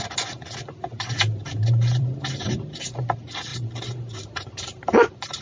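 Marker pen writing on a paper strip: faint, short scratchy strokes, with a low hum for a few seconds in the middle.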